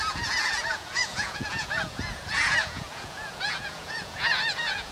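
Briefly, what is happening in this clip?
A large flock of snow geese calling, many overlapping honks in an unbroken chatter. Brief low rumbles come and go underneath.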